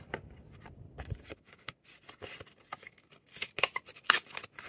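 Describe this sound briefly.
Lip balm packaging being unwrapped by hand.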